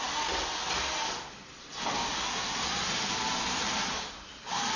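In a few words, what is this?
RC toy bulldozer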